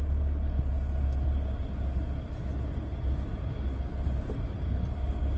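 Semi-truck's diesel engine running with a steady low rumble, heard from inside the cab as the truck makes a slow turn.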